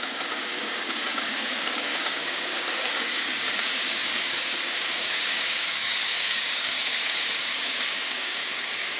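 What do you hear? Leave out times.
Hornby TT:120 model train running past on the layout track: a steady rolling noise of wheels on rail and the locomotive's motor.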